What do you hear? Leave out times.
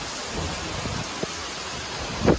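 Heavy cyclone rain pouring down with gusting wind.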